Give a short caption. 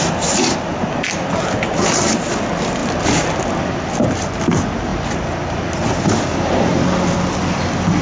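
Cardboard box and plastic wrapping rustling as fan parts are pulled out, with several light knocks as the parts are set down on a plywood board; a steady hum of street traffic runs underneath.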